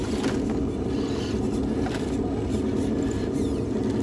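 Axial SCX10 II RC rock crawler's electric motor and geared drivetrain whirring steadily at crawling speed as it climbs over rocks, with a few light knocks.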